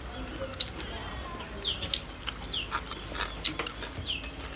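A bird calling in the background with short chirps that slide downward, several times over a few seconds, over scattered sharp clicks of chewing and lip-smacking.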